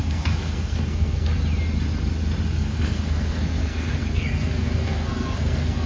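Outdoor ambience: a steady low rumble, with a few short, falling bird chirps and one sharp click near the end.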